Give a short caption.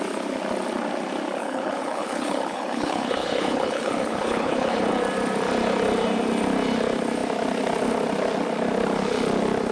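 Airbus H145 D3 helicopter running, its twin turboshaft engines and five-blade rotor giving a dense mechanical drone with a thin, steady high whine, growing steadily louder.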